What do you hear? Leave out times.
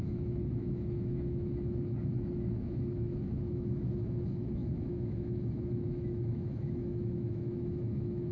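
Airliner cabin noise on the approach to landing.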